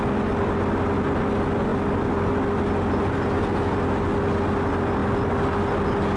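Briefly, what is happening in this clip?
Car cruising at steady highway speed.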